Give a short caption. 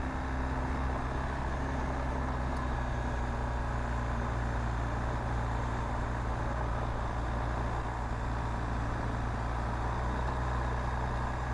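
Motorcycle engine running steadily while riding a dusty dirt road, heard from on the bike, with a constant rush of wind and road noise over it.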